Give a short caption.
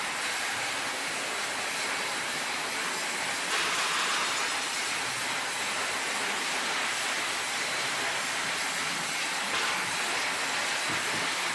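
PVC wire coating extrusion line running: a steady machine hum and hiss, with cooling water pouring from a tap into the trough.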